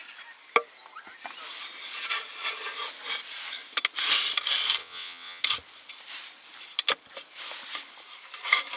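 Close handling noise: irregular rustling and rubbing, broken by scattered light clicks and taps, as things are moved about on a small wooden table.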